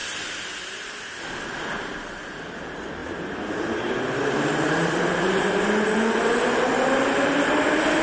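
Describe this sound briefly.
A metro train pulling out of a station.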